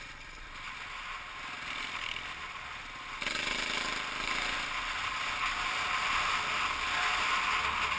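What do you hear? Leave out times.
KTM dirt bike engine running under way, with wind buffeting the microphone of a helmet-mounted camera.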